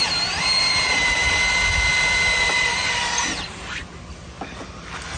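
Cordless drill driving a screw into a wooden board: the motor whine rises as it spins up, holds steady for about three and a half seconds, then stops abruptly. A few light clicks follow.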